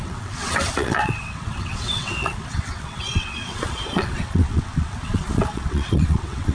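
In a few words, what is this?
wind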